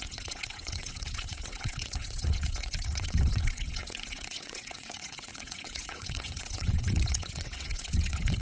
Water trickle
a little fountain i found on the camino de santiago. recording with my phone mic.
ambience, ambient, babbling, brook, bubbling, creek, daytime, drip, field-recording, flow, flowing, forest, gurgle, gurgling, liquid, meditation, meditative, nature, relaxation, relaxing, river, shallow, splash, stream, trickle, trickling, water, woodlands, woods